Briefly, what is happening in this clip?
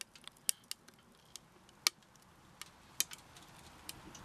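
Wood fire crackling inside a homemade mini-keg wood stove.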